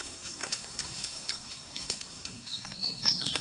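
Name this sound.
bird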